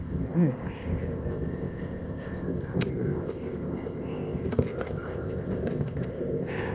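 Steady low wind rumble buffeting the microphone on open water, with a few light clicks and rustles from handling gear and a plastic bag.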